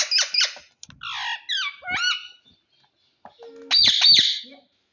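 Indian ringneck parakeet calling: a run of short chirps and quick rising whistled notes, then a loud, harsh squawk a little after three and a half seconds in.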